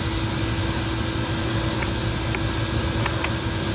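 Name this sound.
mechanical hum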